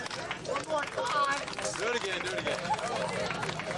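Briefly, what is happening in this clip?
Outdoor crowd chatter: many voices talking and calling out over one another, with a dense patter of small clicks underneath.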